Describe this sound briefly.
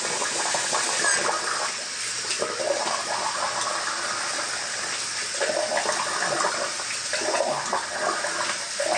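Tap water running steadily into a bathroom sink, with irregular splashing as hands scoop water over the face.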